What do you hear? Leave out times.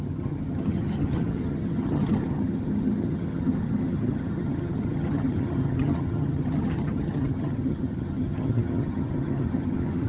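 Ford Transit minibus on the move, heard from inside the cabin: a steady low engine and road rumble, with occasional rattles and knocks.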